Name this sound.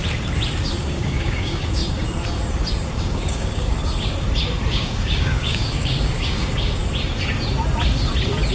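bird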